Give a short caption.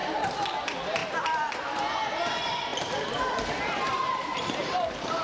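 Basketball game in a gym: a ball bouncing on the hardwood court and players' feet moving, under steady indistinct shouting and chatter from players and spectators.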